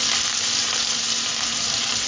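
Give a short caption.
Chopped onion sizzling in hot oil with mustard seeds in a nonstick wok, stirred with a wooden spatula, with a few small pops through the hiss.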